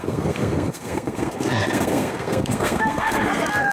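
A rooster crowing in the second half, its call cut off abruptly near the end, over footsteps crunching through deep snow.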